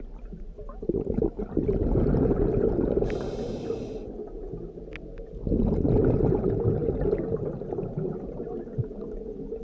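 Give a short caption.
Scuba diver breathing through a regulator underwater, heard through the camera housing.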